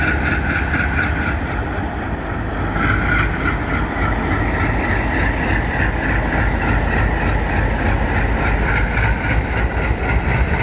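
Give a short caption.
ALCo diesel locomotive engine running with a fast, even throb as it hauls passenger coaches past.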